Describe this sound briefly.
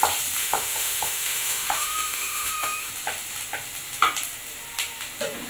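Chopped garlic sizzling in hot oil in a metal kadai.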